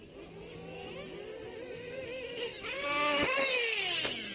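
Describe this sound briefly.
RC off-road buggies and truggies racing, their motors whining up and down in pitch as they accelerate over the jumps.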